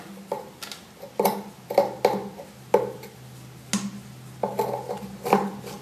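A plastic three-pin plug knocking and clicking against a metal faucet, about a dozen sharp, irregular knocks, as its earth pin is being forced off.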